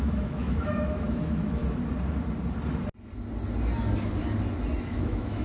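London Underground train noise heard from inside an S Stock carriage: a steady rumble of wheels and running gear with a few faint brief whines. It is broken by an abrupt cut about halfway through, after which the rumble resumes.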